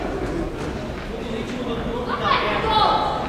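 People's voices in a boxing hall, as spectators and corner men call out during the bout, with a louder shout about two and a half seconds in.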